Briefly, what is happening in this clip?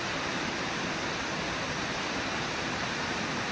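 Steady rush of white water at Brooks Falls on the Brooks River, an even, unbroken sound that does not change.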